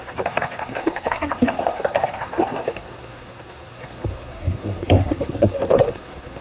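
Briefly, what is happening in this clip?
A small clip-top glass jar of water-based clear gloss and powdered food colouring shaken by hand to mix the colour in.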